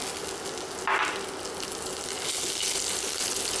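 Slit green chillies hitting hot oil with whole spices, sizzling in the pan, with a short knock about a second in; a spatula then stirs them, and the sizzle crackles more from about halfway.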